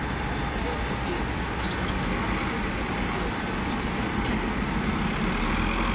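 Steady low rumble of idling vehicle engines, with people talking.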